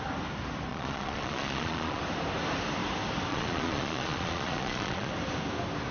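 Steady background noise of a busy covered pedestrian walkway, an even rumble like distant road traffic.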